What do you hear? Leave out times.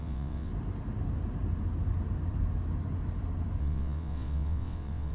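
Inside the cabin of a 2013 Range Rover Sport 5.0 V8 on the move: a steady low engine and road rumble.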